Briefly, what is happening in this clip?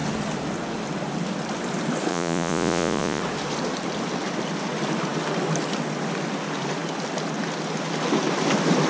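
Waves washing and lapping against the boulders of a rock jetty, a steady rushing noise.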